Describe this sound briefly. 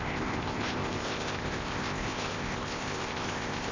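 Train running steadily at speed, heard from on board by an open window or door: a continuous rush of wheel and track noise mixed with wind buffeting the microphone.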